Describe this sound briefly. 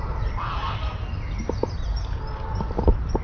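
Waterfowl calling, most likely geese, with small birds chirping and a steady low rumble of wind. A few short knocks stand out.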